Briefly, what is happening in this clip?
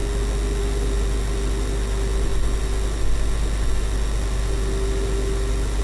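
Steady drone of a car's cabin as picked up by a dashcam, with a low rumble and one hum-like tone that drifts slowly up and down in pitch over a fixed electrical whine.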